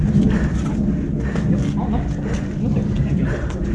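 Indistinct voices of people talking at a distance, over a low steady background.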